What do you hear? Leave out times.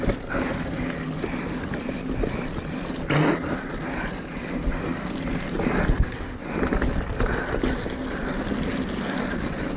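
Mountain bike ridden over wet, muddy dirt trail, heard from a camera on the rider: steady tyre and drivetrain noise with scattered rattles and knocks.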